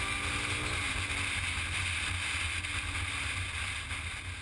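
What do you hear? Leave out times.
Motorcycle engine and wind rush, heard from on board the riding motorcycle.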